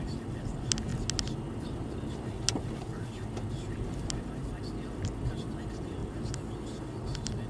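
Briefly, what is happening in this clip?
Car driving, heard from inside the cabin: steady engine and tyre rumble.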